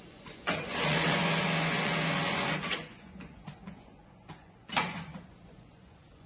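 Juki computer-controlled bartack sewing machine running at high speed for about two seconds, stitching the box-and-X envelope bartack that fastens a bag handle. Mechanical clicks and clunks from the automation's clamps and feed come before and after, with a sharp clunk about four and a half seconds in.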